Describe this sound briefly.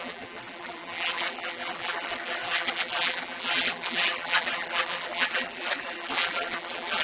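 Foam sponge applicator rubbed back and forth over a recliner's worn upholstery, working in recolouring balm: faint, rhythmic swishing.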